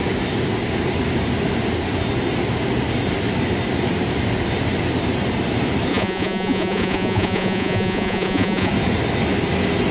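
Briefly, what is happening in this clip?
JR Freight EF510 electric locomotive moving slowly past at close range: a steady electric hum with the rumble of its wheels on the rails.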